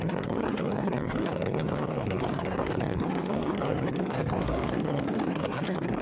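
Loud, steady wind rush buffeting the microphone of a bicycle-mounted camera moving at about 44 km/h.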